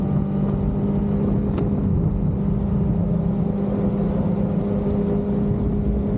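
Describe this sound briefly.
Suzuki GSX-R600's inline-four engine running at a steady cruise under way, its note drifting gently up and down, with wind rushing over the microphone.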